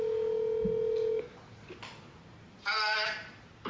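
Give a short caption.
Phone ringback tone on an outgoing call over speakerphone.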